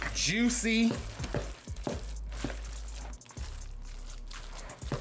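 A utensil stirring thick, mayonnaise-dressed chicken salad in a mixing bowl, a wet mixing sound with several sharp clicks and scrapes of the utensil against the bowl.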